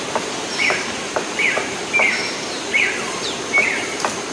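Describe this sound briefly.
Tropical forest ambience.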